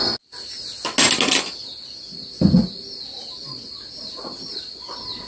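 Crickets trilling steadily and faintly, broken about half a second in by a brief loud rustling burst and, about a second later, a short dull thud.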